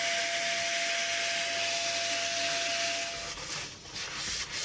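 Vacuum cleaner hose sucking dust out of an opened turntable chassis: a steady rushing hiss with a faint whistle, which stops about three and a half seconds in. After it, a cloth rubs and wipes the plastic.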